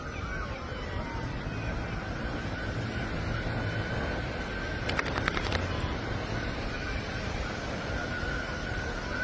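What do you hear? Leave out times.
Distant emergency siren holding a faint steady tone over a steady wash of outdoor beach noise.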